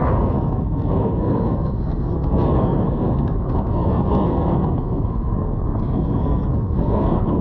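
Wind buffeting the action camera's microphone: a steady, loud, low rush of noise.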